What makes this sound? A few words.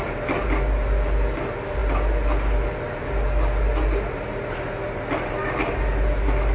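stirring pan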